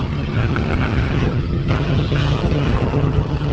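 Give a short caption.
Wind buffeting the microphone: a loud, steady rumble and rush.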